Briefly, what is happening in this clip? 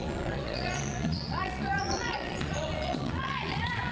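Basketball game on a gym's hardwood floor: the ball bouncing repeatedly as players dribble and run, with players and onlookers calling out throughout, in a large hall.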